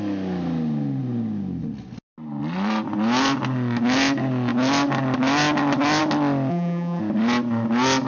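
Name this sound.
car exhaust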